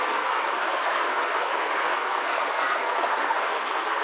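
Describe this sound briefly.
Small stream cascading over rocks: a steady rush and splash of running water.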